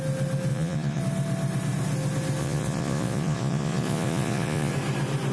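Diesel locomotive passing close with its engine running under load, its stainless-steel passenger carriages rolling by behind it. Faintly behind it, a level-crossing warning signal sounds two alternating notes.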